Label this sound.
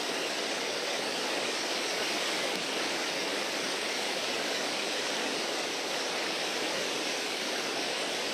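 river rapids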